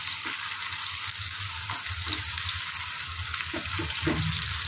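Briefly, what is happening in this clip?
Sliced onions sizzling steadily in hot oil in an aluminium kadai.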